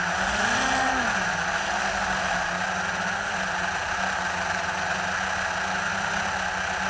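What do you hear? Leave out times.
Blade 350 QX3 quadcopter's electric motors and propellers buzzing steadily in flight, heard up close from the camera it carries.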